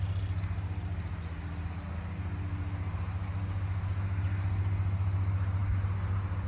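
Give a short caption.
A steady low engine hum, unchanging throughout.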